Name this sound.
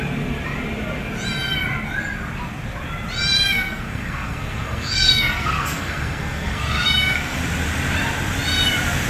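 kitten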